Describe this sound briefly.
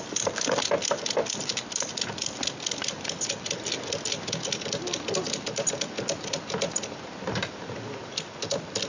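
A hand-tensioned ratchet tie-down strap is being tightened. A few knocks come as the buckle is handled.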